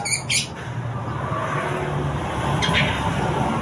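Young long-tailed shrike (cendet) that has only just begun to sing: a quick run of short, sharp, high notes in the first second, then one brief note near three seconds. A rushing background noise, like passing traffic, swells through the middle, and the shrike's notes start again at the very end.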